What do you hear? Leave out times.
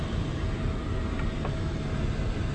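Steady low rumble and hiss of a private jet cabin's air system, with a faint steady hum and a couple of light clicks.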